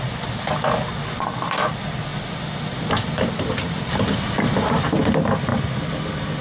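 A Munchkin cat and a silver Bengal cat scuffling in a fight: scattered knocks, thumps and scrabbling of paws and bodies against a wooden stool and wooden floor, busiest and loudest about four and a half to five and a half seconds in.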